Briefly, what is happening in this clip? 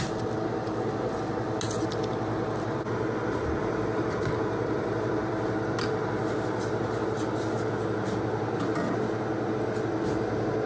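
Spoon stirring a bowl of raw fish salad in coconut milk, clinking and knocking against the bowl at irregular moments.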